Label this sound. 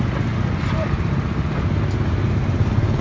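crowd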